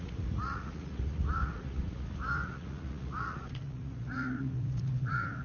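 A crow cawing six times, about once a second, with even spacing. A low steady hum comes in about three and a half seconds in.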